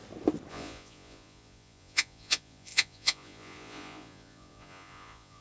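A breath and a knock, then four sharp clicks in quick succession about one and a half seconds in. No compressor motor runs: the air compressor is failing to start.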